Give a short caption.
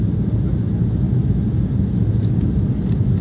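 Steady low cabin drone of an Embraer 190 airliner in flight, heard from inside the cabin: airflow noise and the hum of its GE CF34-10E turbofan engines, unchanging throughout.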